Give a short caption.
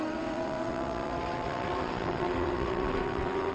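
Onboard sound of an F1000 formula car's 1000 cc motorcycle-derived engine at racing speed. The engine note climbs through each gear and drops at each upshift.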